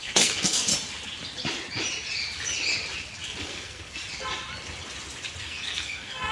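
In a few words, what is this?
bird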